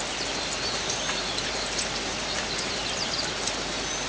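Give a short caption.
Steady light rain, with scattered drops ticking sharply, while small birds chirp here and there.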